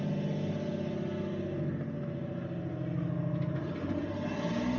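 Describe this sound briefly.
Tracked tank's engine running under load as the tank drives off.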